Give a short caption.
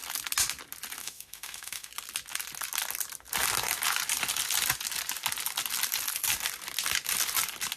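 Clear plastic bag of embroidery floss skeins crinkling as hands handle and work it open, in irregular rustles with a few sharper crackles and brief lulls.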